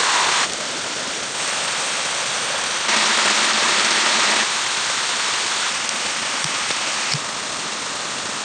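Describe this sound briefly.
Steady rushing hiss of jungle ambience that changes level abruptly several times.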